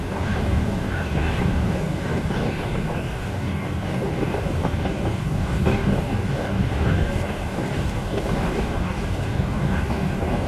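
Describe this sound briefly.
Freight train cars rolling past at steady speed: a continuous rumble of steel wheels on rail that stays even throughout.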